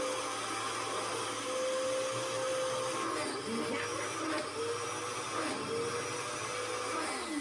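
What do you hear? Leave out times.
Electric high-pressure washer running: a loud, steady motor-and-pump whine.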